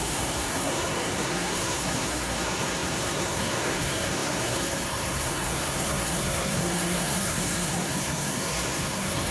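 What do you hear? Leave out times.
Large injection molding machine and its part-removal robot running: a steady machine hum with several held tones under a loud hiss.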